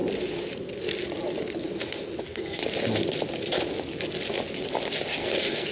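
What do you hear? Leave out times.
Mountain bike moving over a dirt trail strewn with dry leaves and twigs: continual crackling and snapping under the knobby tyres, with many sharp clicks and rattles from the bike.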